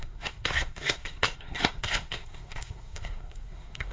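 A tarot deck being shuffled by hand: a quick, irregular run of card clicks and flicks.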